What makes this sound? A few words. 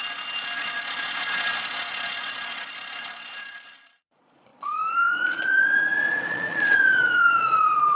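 siren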